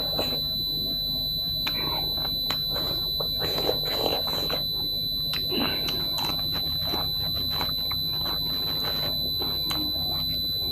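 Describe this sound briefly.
Close-up eating sounds of dhido and chicken curry eaten by hand: chewing, lip smacks and fingers working the wet food, heard as many short scattered clicks and squelches. A steady high-pitched whine runs under them.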